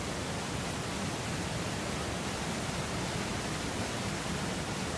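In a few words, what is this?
waterfall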